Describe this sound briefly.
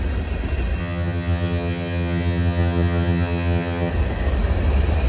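Empty covered grain hopper cars of a freight train rolling past at close range: a steady rumble, with the wheels clacking over rail joints.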